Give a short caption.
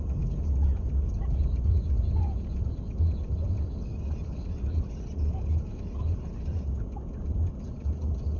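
Low, uneven rumble inside a parked car's cabin.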